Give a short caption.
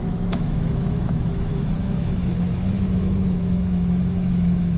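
Several supercar engines running at low speed.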